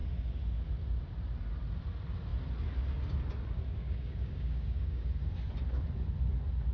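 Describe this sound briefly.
Steady low engine rumble heard from inside a bus that rolls to a halt and idles.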